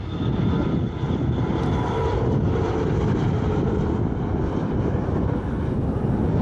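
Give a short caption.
Jet noise from a Bombardier CRJ regional jet's two rear-mounted turbofans at takeoff power, steady and heavy in the low range as the jet lifts off and climbs away.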